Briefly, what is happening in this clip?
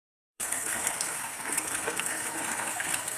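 Heavy rain on a tin roof: a dense, steady patter of drops with runoff pouring off the roof edge in a stream.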